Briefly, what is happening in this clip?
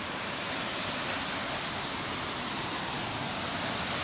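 Waterfall pouring over rocks: a steady, even rush of falling water.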